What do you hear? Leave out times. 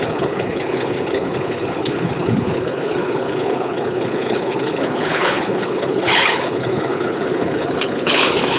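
Steady machine drone.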